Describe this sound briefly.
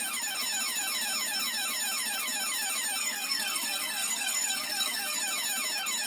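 Electric burglar alarm bell ringing continuously in a rapid, unbroken clatter, steady in level with no pauses.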